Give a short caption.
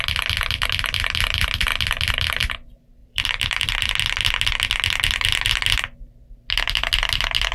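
Fast typing on a Weikav Record V2 mechanical keyboard fitted with MZ Studio Z1 switches and Domikey Semiconductor keycaps.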